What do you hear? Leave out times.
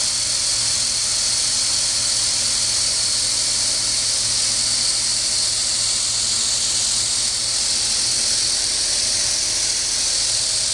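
Small stainless steel olive paste machine running after start-up: a steady, loud whir and hiss over a low motor hum.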